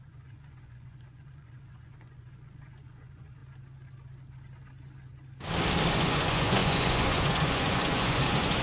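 Rain ticking lightly on a parked car's windshield over a steady low hum inside the cabin. About five and a half seconds in it cuts suddenly to the loud hiss of tyres on a wet road and rain while the car drives, with a low rumble underneath.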